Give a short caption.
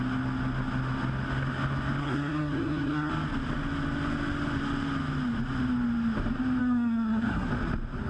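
Turbocharged Suzuki Hayabusa inline-four motorcycle engine of a Westfield Megabusa at race speed, heard onboard.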